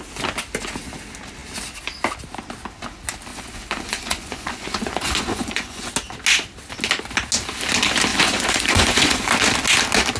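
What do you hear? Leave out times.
Clear plastic film wrapped around a rolled mattress crinkling and tearing as it is slit open with a small safety cutter and pulled apart by hand.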